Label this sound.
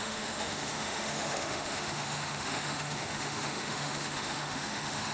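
petrol engine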